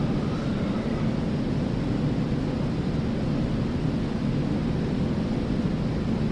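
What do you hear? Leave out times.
Steady low rumbling background noise with a faint constant hum.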